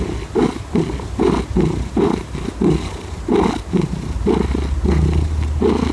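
Maine Coon cat purring close up, the purr swelling and fading with each breath in and out a little more than once a second.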